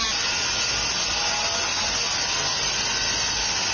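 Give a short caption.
Oscillating multi-tool with a plunge-cut blade cutting into a hardwood floorboard: a loud buzzing whine whose pitch wavers as the blade loads up in the wood.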